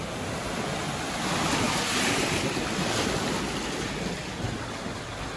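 Floodwater surging and splashing as the wave pushed up by a truck driving through the flooded street washes past. The rushing swells to its loudest about one and a half to two and a half seconds in, then eases.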